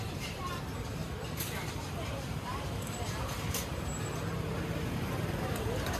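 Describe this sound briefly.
Steady street traffic rumble, with background voices of people nearby and a few faint clicks.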